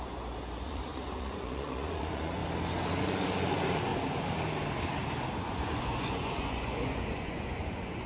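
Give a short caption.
Heavy diesel semi-trailer trucks driving past close by, one after another: engine rumble and tyre noise.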